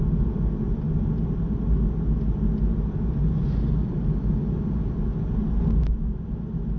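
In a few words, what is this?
car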